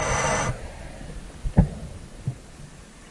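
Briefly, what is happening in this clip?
A diver breathing underwater.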